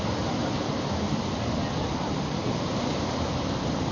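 Water rushing steadily out under a canal sluice gate into the channel below, a constant even roar.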